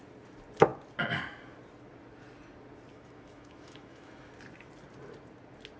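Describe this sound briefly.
A knife trimming fat from a raw pork shoulder on a wooden cutting board.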